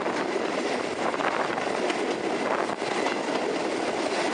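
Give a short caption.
Steam-hauled train behind a Bulleid West Country class locomotive running at a steady speed, heard from on board: wheel and rail noise with the clickety-clack of rail joints, steady throughout.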